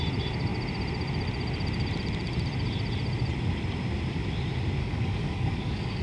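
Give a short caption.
Outdoor ambience beside a muddy river: a steady low rush with a high, rapidly pulsed trill that runs in long stretches and breaks off several times, plus a few faint chirps.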